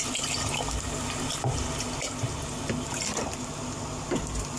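Water poured from a plastic bottle into a pot of fried mutton masala, splashing and dripping, with a few light separate clicks and drips as the pour ends.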